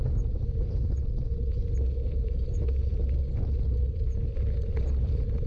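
Steady low rumble of wind and riding vibration on the microphone of a camera carried on a moving bicycle, with a constant hum and faint, evenly spaced ticks.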